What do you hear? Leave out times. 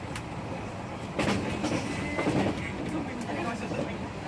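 Cabin of a JR 117 series electric train running at speed: steady rumble of running noise with a few sharp knocks from the wheels over rail joints.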